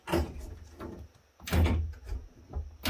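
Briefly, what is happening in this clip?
Sheet-metal parts of a network-switch fabric module being handled during disassembly: a few light clicks and knocks.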